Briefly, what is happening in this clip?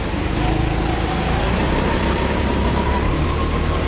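Go-kart engine heard onboard at racing speed, its pitch rising as it accelerates and falling off into the corners, over and over.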